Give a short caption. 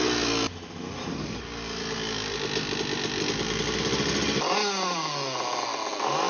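Honda CR125's two-stroke engine revving, its pitch swooping up and down again and again. The sound changes abruptly several times where short shots are joined.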